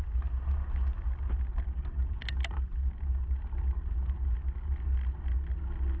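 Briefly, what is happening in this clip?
Wind and riding noise on a bicycle's handlebar-mounted camera: a steady low rumble.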